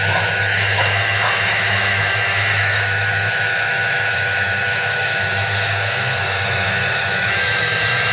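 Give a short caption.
Electric angle grinder running steadily with a grey abrasive wheel pressed against a turning chrome hydraulic cylinder rod: an even motor whine with a low hum underneath.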